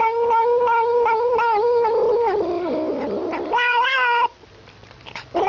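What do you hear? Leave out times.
Cat making a long, steady, droning yowl while sucking milk from a feeding bottle.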